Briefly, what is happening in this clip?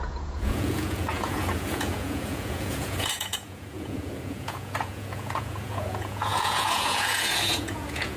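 Marbles and small toy vehicles rolling and clattering down a toy marble run and ramp: scattered clicks, a dense stretch of rapid clicking and rattling.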